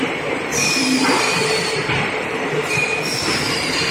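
Double-pot mixer for cutting-disc raw materials running with a steady hum as its mixing head swings down over a pot. Two high squeals fall in pitch, about a second in and again just past three seconds.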